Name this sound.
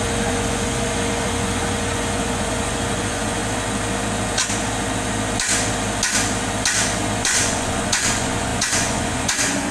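hammer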